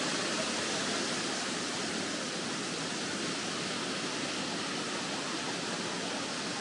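Watagataki, a 32 m waterfall, pouring into the Tedori River gorge: a steady, unbroken rush of falling water.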